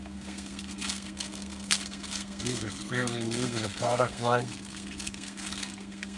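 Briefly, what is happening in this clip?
A steady low hum.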